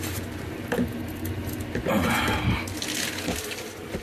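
Handling noise from an RV pleated roller shade being worked out of its mounting clip: a sharp click, then a brief scraping rattle a little after two seconds in, and another click near the end.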